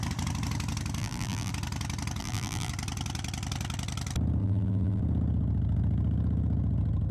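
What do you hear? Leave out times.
Harley-Davidson Dyna Wide Glide's air-cooled V-twin running loud through Vance & Hines aftermarket pipes, idling with a lumpy beat and revved up and down, in several clips spliced together.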